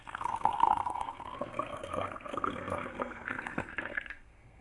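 Water poured in a thin stream into a glass jar, splashing and gurgling, the pitch rising steadily as the jar fills; the pouring stops abruptly a little after four seconds in.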